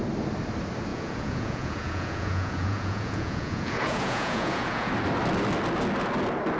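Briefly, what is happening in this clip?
Thunderstorm with steady rain.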